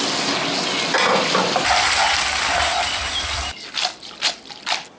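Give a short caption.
Garlic and dried chilli frying in olive oil in a metal pan as a fork stirs them.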